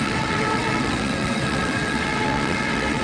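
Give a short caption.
Osaka Monorail car running along its elevated track, heard from inside the cabin: a steady rumble with several steady high whines held through.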